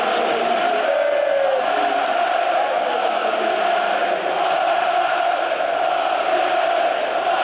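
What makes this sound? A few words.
crowd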